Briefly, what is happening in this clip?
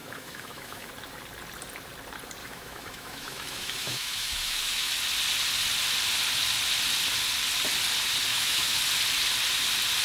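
Battered chicken pieces deep-frying in hot oil in an enamel pot.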